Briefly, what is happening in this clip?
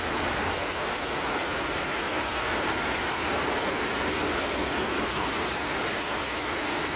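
Large slow-speed two-stroke MAN B&W marine diesel engine running steadily, a dense, even machinery din in the engine room.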